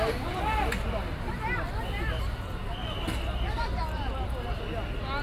Executive Yuan, Taipei City - occupied the Executive Yuan
Student activism, Walking through the site in protest, People and students occupied the Executive Yuan
The police are strongly expelled student
Zhongzheng District, Taipei City, Taiwan, 24 March, 05:02